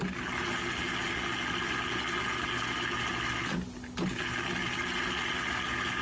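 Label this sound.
food processor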